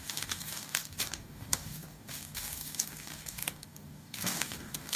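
Cellophane trading-card pack wrapper crinkling as it is handled and torn open, in scattered crackles with a louder burst of crackling near the end.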